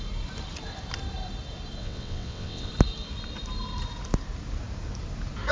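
Low steady background noise broken by two sharp taps, about three seconds in and again a little over a second later. Right at the end a rooster starts crowing.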